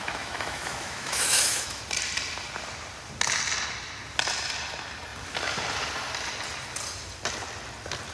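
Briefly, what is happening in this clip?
Ice hockey goalie skates scraping on rink ice: a string of hissing scrapes, each with a sharp start, as the goalie skates and pushes across the crease.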